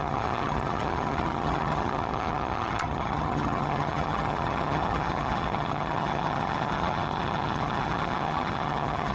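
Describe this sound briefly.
Allis-Chalmers WD45 tractor's six-cylinder diesel engine running steadily, heard up close from the seat, under light load with the rollover plow lifted out of the ground.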